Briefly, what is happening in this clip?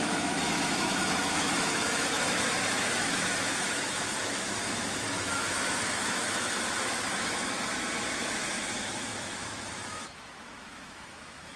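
Class 153 diesel railcar idling.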